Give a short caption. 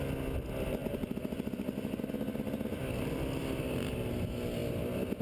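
Dirt bike engine running under load, heard on board. Its pitch rises and falls with the throttle, with a few quick swoops up and down.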